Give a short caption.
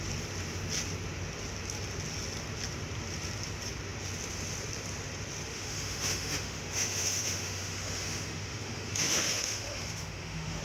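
Clear plastic bag crinkling and rustling as it is handled, in short crackly bursts over a steady background hiss and low hum.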